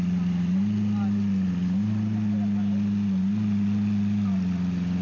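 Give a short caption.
Lamborghini Aventador's V12 idling, a steady low engine note with slight dips in pitch.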